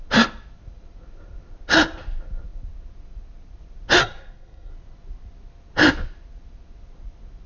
Sound effects > Human sounds and actions
Frightened person exclaiming "Ha!" in a critical moment of fear or surprise. Recorded stereo on ZoomH4.